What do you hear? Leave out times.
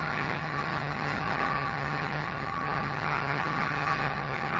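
R160B subway car running at speed, heard from inside the car: a steady rumble of wheels on rail with a steady high whine over it.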